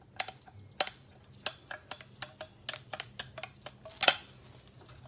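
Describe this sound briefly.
Cast parts of a mechanical coin bank clicking and tapping as gloved hands handle and fit them together.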